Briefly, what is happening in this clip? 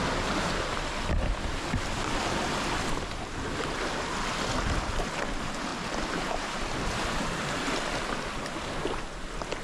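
Sea waves surging and splashing, with wind buffeting the microphone and a few short knocks scattered through it.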